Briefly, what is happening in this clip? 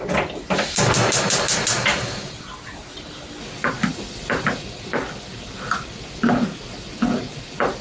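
A metal spoon clinking and scraping against a ceramic milk pan and mug as warm milk is stirred and poured.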